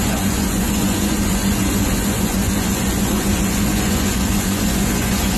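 Steady hum and hiss of a running fan, with a constant low tone under it.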